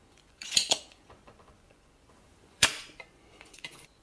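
Spring-loaded solder sucker (desoldering pump) at work on a through-hole joint: a couple of sharp clicks about half a second in, then a loud snap of the plunger firing a little past two and a half seconds in, as it pulls molten solder off the pad.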